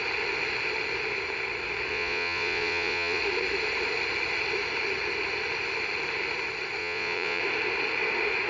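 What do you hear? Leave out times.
Shortwave static and hiss from a Tecsun GR-168 portable radio's speaker, tuned to the WWV time signal station on 15 MHz, with the weak signal under the noise and a steady low tone running through it.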